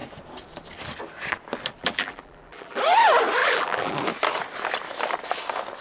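Zipper on a fabric sun-visor mosquito-net cover fitted over an open car door, drawn along in one long zip about three seconds in, its pitch rising and falling as it goes. Light fabric rustling and handling clicks come before it.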